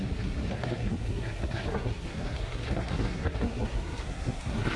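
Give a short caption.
Rushing wind on the microphone of a mountain bike's body-worn action camera during a fast ride over a dirt trail. Mixed in are tyres rolling on dirt and frequent clicks and rattles from the bike jolting over bumps.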